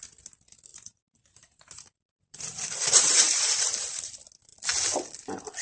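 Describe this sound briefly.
Thin plastic crinkling and rustling in irregular bursts as it is handled, with short quiet pauses.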